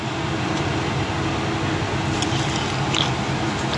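A steady low mechanical hum, like a fan or air conditioner running, with a couple of faint clicks in the second half.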